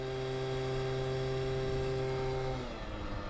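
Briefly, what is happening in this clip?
Small 50cc two-stroke engine of a moped under way, running at steady high revs.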